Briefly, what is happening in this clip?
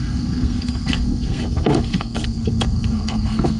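A few sharp knocks and bumps on a plastic fishing kayak.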